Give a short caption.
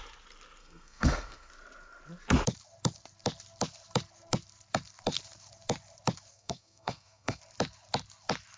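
Axe chopping into wood, sharp single blows.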